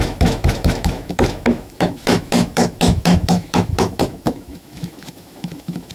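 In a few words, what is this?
clay slapping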